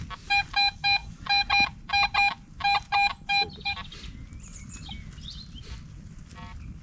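Metal detector giving a run of about a dozen short beeps at one steady pitch, mostly in quick pairs as the coil sweeps over the excavated soil. This is a target signal from metal in the spoil heap. The beeps stop about three and a half seconds in.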